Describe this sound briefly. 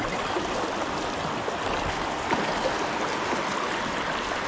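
Steady rushing of river water through the rapids below a dam, with a few brief splashes as a hooked dorado thrashes at the surface and is drawn onto the rock.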